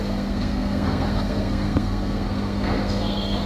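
A steady low mechanical hum with some noise, like an engine idling, holding level without change.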